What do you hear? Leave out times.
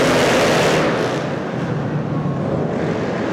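A pack of flat track racing motorcycles at full throttle on a dirt oval. The loud, hard engine note swells and fades several times as the bikes circle the track.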